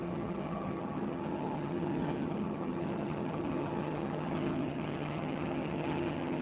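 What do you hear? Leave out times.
Diesel-electric locomotive of a local passenger train running as it pulls into the station platform.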